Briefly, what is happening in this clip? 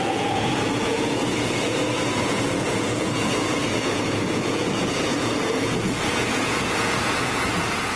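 Metro Trains Melbourne X'Trapolis electric train pulling out of the platform and accelerating.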